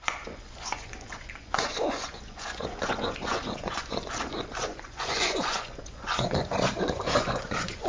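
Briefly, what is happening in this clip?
A pug eating from a small plastic tub on a tiled floor. Irregular clicks, knocks and scrapes come as it licks and noses the tub across the tiles.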